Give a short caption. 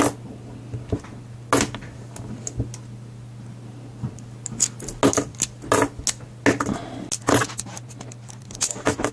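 Metal coins clinking against one another and dropping onto a cloth-covered table as a heap of magnet-attracted coins is picked up in clumps and pulled apart by hand.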